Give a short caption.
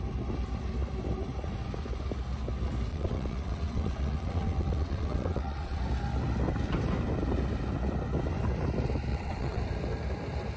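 Kubota tractor's diesel engine running steadily under load as it pulls on a tow rope, with wind buffeting the microphone.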